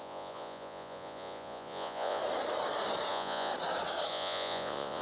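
Steady outdoor noise with fine pattering ticks, which swells louder about two seconds in, over a faint low steady hum.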